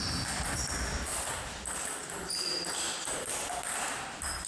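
Table tennis ball clicking off rackets and the table in a doubles rally, with players' feet thudding and squeaking on the floor. The thudding is loudest in the first second.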